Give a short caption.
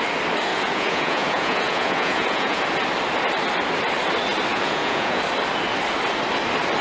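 New York City subway train running through an underground station, a loud steady rumble of steel wheels on rail.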